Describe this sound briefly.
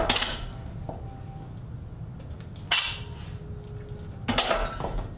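Loaded barbell clanking during back squats.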